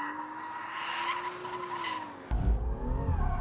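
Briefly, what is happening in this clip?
BMW M2 drifting: tyres squealing in steady high tones over the engine.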